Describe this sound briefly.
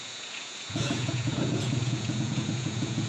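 Steady rain hiss.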